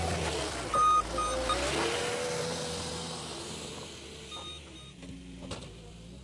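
Cat 289D compact track loader's diesel engine running as the machine passes close by and drives away, loudest at first and fading. A few short beeps about a second in, and a single sharp knock near the end.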